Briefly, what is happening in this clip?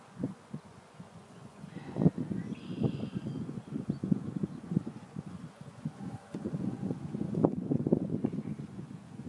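Wooden beehive frames being lowered into the hive box and pushed together by a gloved hand: irregular soft knocks and wood-on-wood scraping.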